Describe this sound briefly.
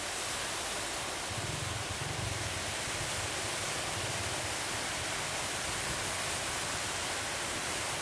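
Ocean surf breaking steadily, with wind rumbling on the microphone.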